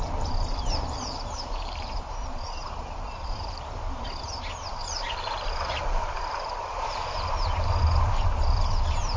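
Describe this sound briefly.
Waterside animal chorus.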